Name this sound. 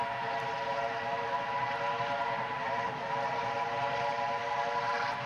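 steam whistle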